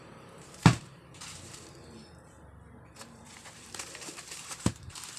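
Bubble-wrapped book parcel being handled and turned over, its plastic wrap crinkling, with two sharp knocks, the louder about half a second in and another about four and a half seconds in.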